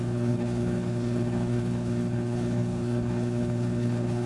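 Loud, steady electrical hum with hiss, holding several fixed low pitches without change.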